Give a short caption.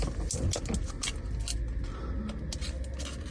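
Plastic blister pack of a CR2450 coin battery being handled and peeled open.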